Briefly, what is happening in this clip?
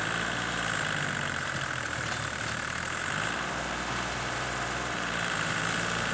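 Small Kubota tractor's diesel engine running under load as it drags a tillage implement through a wet rice paddy.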